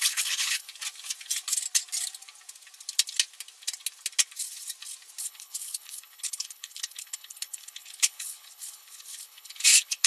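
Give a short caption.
Steel trowel scraping wet sand plaster onto a wall: a long run of irregular rough scrapes and light clicks as the plaster is spread on in repeated strokes.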